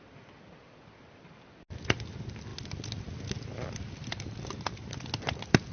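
A wood campfire crackling, with many sharp irregular pops, after about two seconds of faint outdoor hush. Right at the end, the steady hiss of food frying in a pot begins.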